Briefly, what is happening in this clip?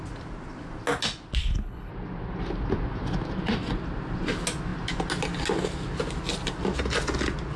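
Scattered light clicks and clinks of measuring spoons, jars and a mixing bowl being handled.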